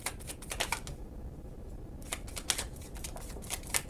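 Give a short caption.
Tarot cards being shuffled by hand: a quick run of light flicking clicks from the card edges, a pause.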